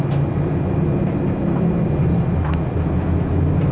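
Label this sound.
elevator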